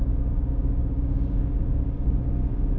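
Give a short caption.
A car being driven, heard from inside the car: a steady low rumble of engine and road noise with a faint engine hum.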